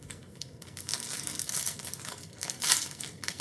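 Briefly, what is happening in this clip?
Scattered taps, clicks and scrapes of a cardboard trading-card box being handled and opened.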